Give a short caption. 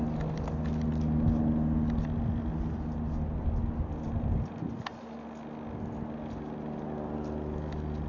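Single-engine Cessna 172M Skyhawk's four-cylinder Lycoming piston engine and propeller droning steadily as the aircraft flies overhead.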